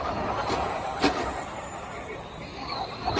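Gen3 Formula E electric race cars passing through a corner, a high electric-motor whine rising and fading as they go by, over spectators' chatter. A sharp click about a second in.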